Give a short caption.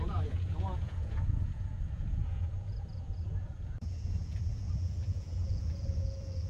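Riding in an open buggy along a road through rice fields: a steady low rumble of wind and motion.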